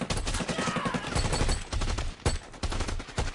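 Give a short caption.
War-film battle soundtrack: rapid rifle and machine-gun fire with men shouting.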